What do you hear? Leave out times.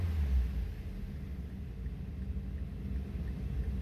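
2012 Mazda 6's 2.5 L four-cylinder engine idling at about 1,000 rpm with the coolant gauge still low, a cold idle.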